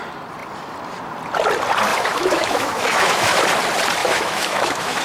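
Loud, choppy splashing of lake water by a person moving through it, starting suddenly about a second in after a quieter stretch.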